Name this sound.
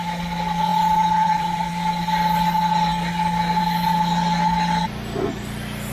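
pressure washer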